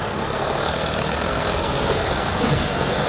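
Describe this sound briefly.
A motor vehicle's engine running steadily, like a van or truck idling.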